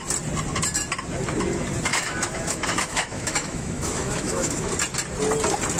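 A metal ladle clinks against a steel soup pot and china plates as soup is served, with many sharp clinks over a steady hubbub of voices.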